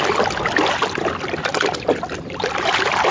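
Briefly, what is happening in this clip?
Water sloshing and splashing in a tub as a hand scrubs a plastic toy dump truck through soapy water.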